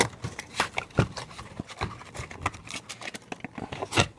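Small cardboard parts boxes being handled and opened by hand: irregular taps, scrapes and rustles, with a louder knock about four seconds in.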